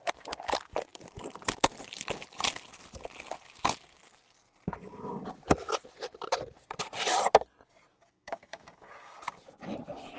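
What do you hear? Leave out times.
Cardboard trading card boxes being handled on a table, with scraping, rubbing and tapping in short bursts.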